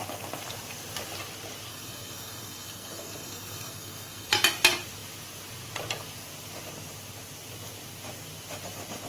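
Hot frying oil in a wok sizzling with a low steady hiss as fried chana dal vadas drain in a wire-mesh skimmer. A quick cluster of three sharp clicks comes about halfway through, with a couple of fainter ones later.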